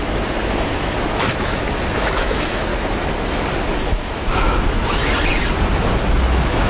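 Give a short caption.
Steady rush of a river running high.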